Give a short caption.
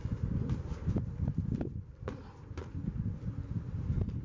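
Boxing gloves landing in a scattered series of sharp slaps and thuds, about eight in all.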